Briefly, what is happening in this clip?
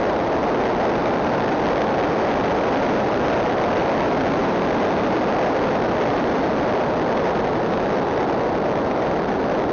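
Steady, loud rushing noise heard from the onboard camera of a SkyCruise 2400 RC model plane in flight. It is airflow over the plane and the camera's microphone, with no distinct motor whine standing out.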